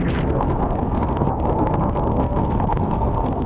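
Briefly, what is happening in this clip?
Wind buffeting the microphone aboard a small boat at sea: a loud, steady, noisy rumble with a few faint clicks.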